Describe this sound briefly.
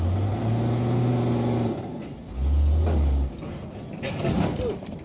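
Tow truck's diesel engine revving hard in several long pulls, its note stepping up and down, as it hauls a wrecked truck up out of a ravine.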